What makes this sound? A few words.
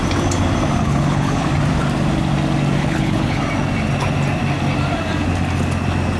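boat engine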